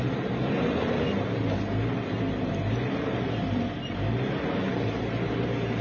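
Car engine running steadily at low speed with an even low hum, heard from inside the cabin.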